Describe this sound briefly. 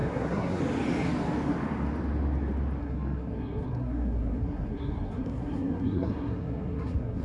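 Street traffic.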